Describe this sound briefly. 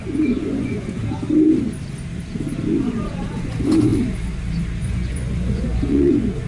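Domestic pigeons cooing.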